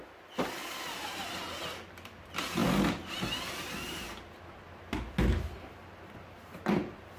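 Cordless electric screwdriver driving screws into a vacuum cleaner's plastic housing: two runs of motor whirring, the second louder with its pitch sliding up and down. Then a few sharp knocks.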